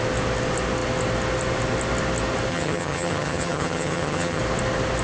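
A 100-year-old pocket watch movement ticking steadily with rapid, even, light ticks. It is running again, its impulse jewel back in place. A steady hum sits underneath.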